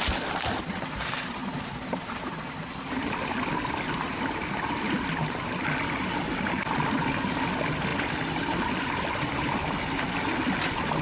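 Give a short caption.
Stream water running and trickling over rocks.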